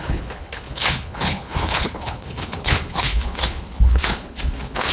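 Kitchen knife scraping the scales off a sea bream on a wooden cutting board: quick, uneven scraping strokes, about two or three a second.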